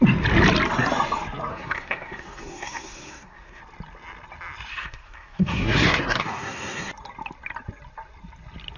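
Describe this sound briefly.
Scuba diver breathing through a regulator underwater.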